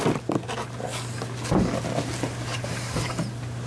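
Handling noise as a camera is set down and a cardboard box moved: a few light clicks at the start and one louder knock just under two seconds in, over a faint steady low hum.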